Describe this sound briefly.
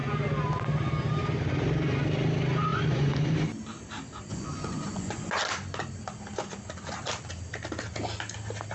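Scattered clicks and knocks of metal engine parts being handled during assembly.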